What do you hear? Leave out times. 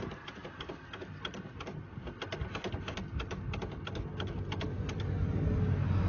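Classic VW Beetle's air-cooled flat-four being cranked on the starter.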